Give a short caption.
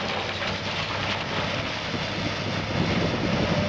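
Link-Belt tracked excavator's diesel engine running steadily while its bucket tears into a wooden house, with wood splintering and debris crashing down.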